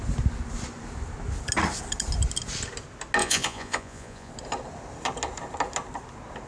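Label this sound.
checkering cradle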